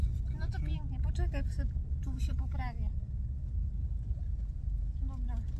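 Low, steady rumble of a Toyota Hilux pickup camper on the move, heard from inside the cab, with faint voices over it in the first half.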